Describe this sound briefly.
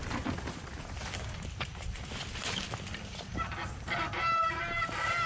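2017 Scott Gambler 720 downhill mountain bike riding over a rocky trail.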